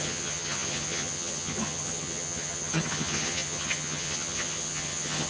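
Rainforest ambience: a steady high-pitched drone over a faint low hum, with a few soft knocks, the sharpest about two and a half seconds in.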